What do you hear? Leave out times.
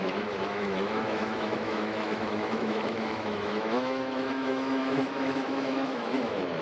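Electric 590 motor of an RC speedboat running on a 4S LiPo, heard from on board.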